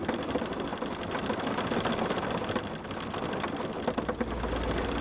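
Anchor chain paying out over the catamaran's bow windlass as the anchor is dropped: a fast, continuous rattling clatter. A low steady hum comes in near the end.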